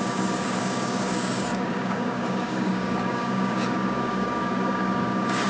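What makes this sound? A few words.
airbrush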